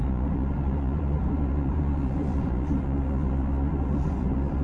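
Steady low rumble running evenly throughout, with no distinct knocks or tones.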